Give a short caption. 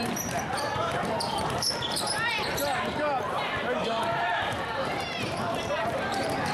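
Basketball bouncing on a hard court as players dribble, with many overlapping voices of players, coaches and spectators calling out.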